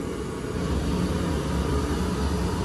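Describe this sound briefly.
Steady low roar of gas burners firing under large iron woks of chicken deep-frying in oil.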